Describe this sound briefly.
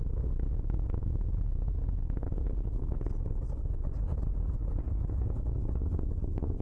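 Atlas V rocket's RD-180 engine heard from far off during ascent.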